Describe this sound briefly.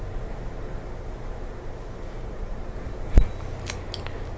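A cream container being opened and handled.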